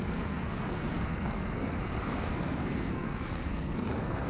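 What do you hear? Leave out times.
Loud, steady wind noise on the microphone of a skydiver's camera as air rushes past during the descent.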